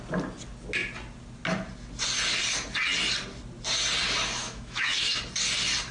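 Hand plane shaving the edge of a walnut panel: a few light knocks as the plane is handled, then about five quick cutting strokes in a row, starting about two seconds in.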